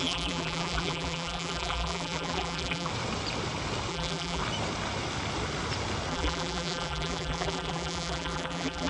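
Pond fountain spray splashing back onto the water: a steady, even hiss and patter, with a few faint high chirps over it.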